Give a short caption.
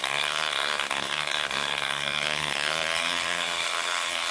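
Small model airplane engine running at high speed with a steady pitched drone.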